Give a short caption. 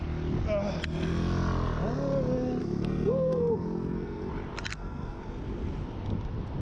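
Steady rumble of wind on a bicycle rider's action-camera microphone, mixed with city road traffic, as the bike rides along.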